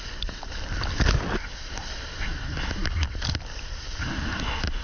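Breaking surf and whitewater splashing close around a surfboard, picked up by a water-level action camera with a heavy low buffeting on the microphone; louder splashes come about a second in and again after three seconds.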